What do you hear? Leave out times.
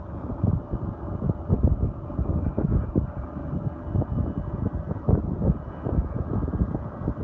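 Wind buffeting the phone's microphone in uneven gusts on an open ship's deck.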